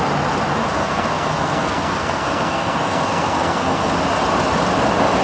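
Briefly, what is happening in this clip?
Union Pacific freight train's diesel locomotives moving slowly past.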